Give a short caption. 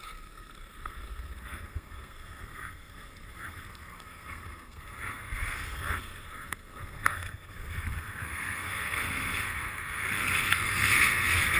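Skis sliding and scraping over hard-packed snow with wind rushing over the microphone as a skier descends. The first part is quieter, with a few light clicks and scrapes.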